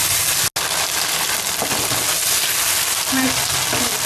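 Chicken and cream masala sizzling and frying in a wok, stirred with a wooden spoon at first. The sound cuts out for an instant just under a second in, then the sizzling carries on.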